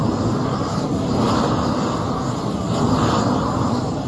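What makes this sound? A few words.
roofing torch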